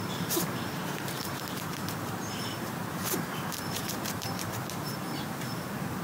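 Patterdale terrier puppy digging and rooting in loose sand: faint, irregular scratching ticks of paws and nose in the sand, over a low background hum.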